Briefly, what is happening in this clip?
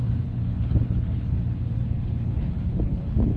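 Motorcycle engines running, a steady low drone that slowly fades.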